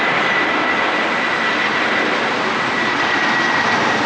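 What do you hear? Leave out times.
Airbus A320's twin CFM56 turbofan engines at approach power: a steady jet roar with a thin high whine.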